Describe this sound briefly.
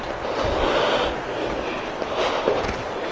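A man breathing hard through exertion and fear, in repeated heavy breaths, with irregular footsteps and knocks on metal stair grating.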